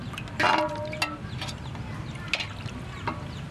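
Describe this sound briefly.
Wet handling of a raw plucked chicken in a plastic basket.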